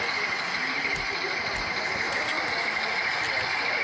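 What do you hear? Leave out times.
Steady running noise of an H0-scale model train's electric motor, gears and wheels on the rails, picked up close by a camera riding on the train, with a high steady whine in it.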